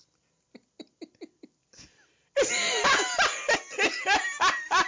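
Men laughing: a few faint chuckles at first, then loud hearty laughter from about halfway through, a quick regular run of 'ha' sounds.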